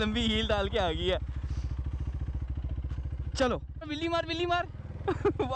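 KTM Duke 390's single-cylinder engine running as the motorcycle rides off, a steady low pulsing that changes note about four seconds in. Voices talk over it.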